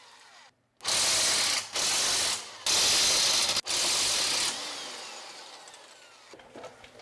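Corded electric impact wrench hammering wheel lug nuts loose in four bursts of about a second each, then winding down with a falling whine. A few light knocks follow near the end.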